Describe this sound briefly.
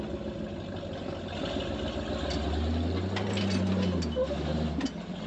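Off-road recovery rig's engine pulling under load as it crawls over rock carrying a side-by-side.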